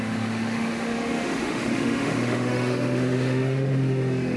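Outboard motors of bass boats running at high speed, a steady engine drone over rushing water and wind noise. A deeper engine tone comes up about halfway through.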